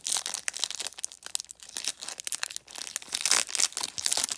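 Shiny plastic wrapper of a baseball card pack crinkling as gloved hands pull it open at the sealed top. The crackles are irregular throughout and come thickest and loudest about three seconds in.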